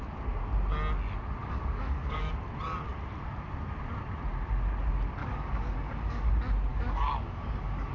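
Domestic geese honking, a few short scattered calls, over a steady low rumble.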